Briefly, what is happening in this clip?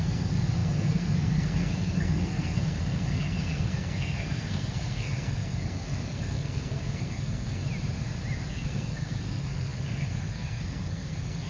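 Outdoor ambience.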